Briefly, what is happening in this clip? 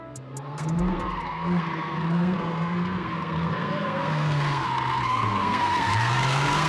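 Drifting cars coming closer through a corner: engines revving up and down over and over, with tires squealing and skidding.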